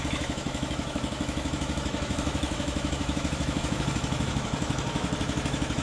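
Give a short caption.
Robin EY15-3 3.5 hp four-stroke petrol engine on a tamping rammer idling, with a steady, even pulsing beat.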